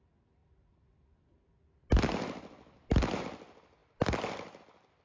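Three pistol shots fired about a second apart at a moving target, each ringing out in a short echo that dies away before the next.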